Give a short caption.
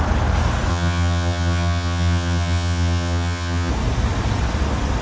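Road traffic.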